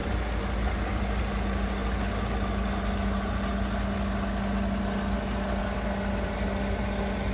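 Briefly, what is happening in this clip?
Heavy antique tractor engine running steadily at low speed, a deep rumble.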